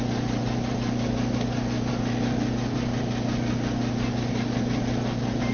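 Steady low electrical hum over a soft even hiss, with a few light clicks near the end.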